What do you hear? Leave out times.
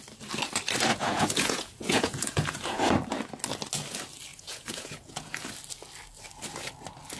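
Slime being squeezed and stretched by hand, giving wet crackling and popping.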